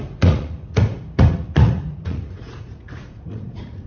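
Sharp knocks and thumps as a loaded hiking backpack is pressed down and shifted by hand: about five in the first two seconds, then quieter handling.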